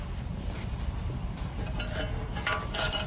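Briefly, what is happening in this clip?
Hands handling an aluminium battery mount plate: a few scattered light knocks and taps of metal being moved and set down, with soft rubbing as a paper towel wipes the metal with solvent to clean it for adhesive.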